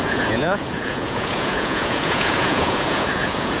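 Surf breaking and washing up a sand beach: a steady rush that grows brighter about halfway through.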